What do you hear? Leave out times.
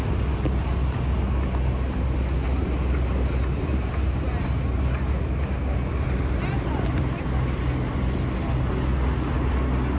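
Loud rush of wind and water on the deck of a moving catamaran, with heavy wind buffeting on the microphone and a low steady drone underneath.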